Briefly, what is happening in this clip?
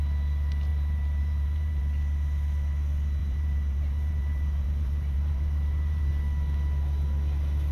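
A fire engine running at the pump to feed the hose lines: a steady, unchanging low diesel drone.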